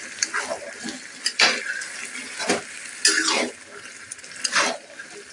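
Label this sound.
stirring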